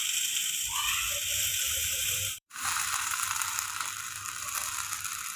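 Whole eggplant sizzling as its skin chars directly over a gas burner flame, a steady hissing from juices escaping onto the hot skin. The sound cuts out briefly about two and a half seconds in.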